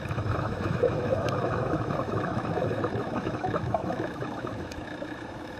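Scuba diver's exhaled breath bubbling out of the regulator underwater. The bubbling starts abruptly, runs for about five seconds and slowly fades, with a few faint sharp clicks.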